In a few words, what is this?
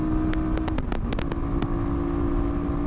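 motorcycle engine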